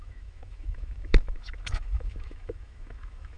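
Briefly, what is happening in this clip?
Sea water sloshing and splashing against a waterproof action camera housing held at the surface, with a steady low rumble and many scattered sharp splashes and knocks.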